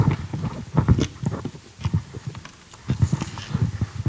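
Irregular soft knocks and clicks of handling noise on a microphone as it is picked up and moved between speakers.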